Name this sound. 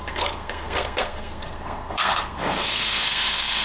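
kadayıf machine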